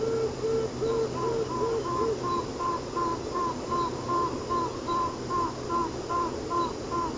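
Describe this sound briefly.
Honey bee queens piping inside an observation hive.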